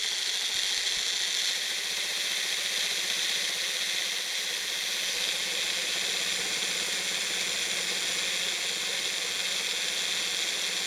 Sound effects > Objects / House appliances
Blender Blending
Sound of a blender mixing, nothing out of the ordinary, made with my blender, recorded with a share sm58
Blending, blender